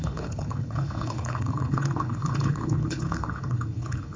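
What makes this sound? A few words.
pouring liquid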